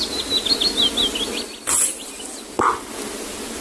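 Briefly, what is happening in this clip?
Longbow shots.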